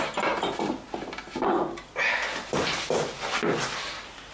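A run of irregular metal clanks and knocks, some ringing briefly, as the flywheel of a 1937 Lister D engine is worked off the crankshaft and handled. The knocks die away near the end.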